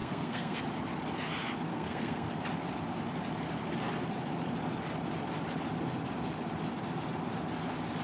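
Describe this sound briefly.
Fire engine's diesel engine running steadily while it pumps.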